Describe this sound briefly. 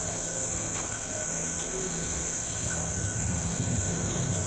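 Steady, high-pitched drone of an insect chorus on a grassy hillside.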